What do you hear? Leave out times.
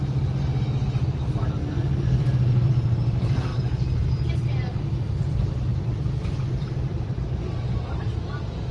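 Cabin sound of a 2019 New Flyer XD60 articulated diesel bus on the move: a steady low engine drone that swells and eases several times as the bus pulls and slows, over road noise, with scattered small rattles from the cabin.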